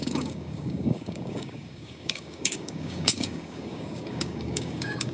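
Scattered light metallic clinks and taps of tools and parts being handled, over a steady low hum.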